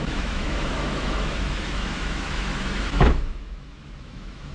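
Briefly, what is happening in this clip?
A steady rushing noise.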